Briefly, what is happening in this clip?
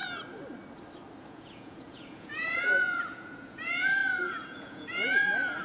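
Lion cubs calling.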